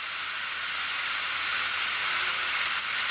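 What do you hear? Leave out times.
Homemade oscillating double-acting model steam engine running fast, its exhaust steam hissing steadily with a faint high whistle, growing louder throughout.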